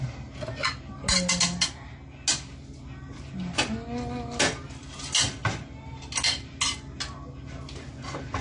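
Utensils clinking and scraping against a plate and pan as food is served: an irregular string of short clicks and knocks, a few of them ringing briefly.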